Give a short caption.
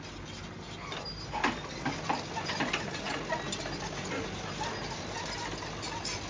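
Hydraulic excavator's diesel engine running steadily as the machine swings.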